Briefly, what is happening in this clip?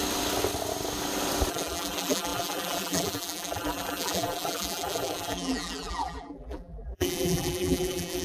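Electric pressure washer running with a steady motor hum while its wand sprays water, later through a foam cannon.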